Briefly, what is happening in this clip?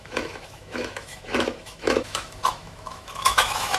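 Hard crushed ice being chewed close to the microphone.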